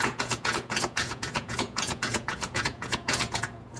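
A deck of tarot cards being shuffled by hand: a quick, even run of papery clicks, about six a second, as cards slip from one hand onto the other. It stops shortly before the end.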